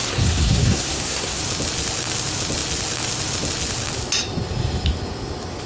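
Chicken parmesan sizzling in a frying pan. About four and a half seconds in there is a sharp knock and the sizzle dies down as the pan is pulled off the stove.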